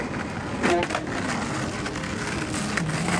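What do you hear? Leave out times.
Skateboard wheels rolling on rough asphalt.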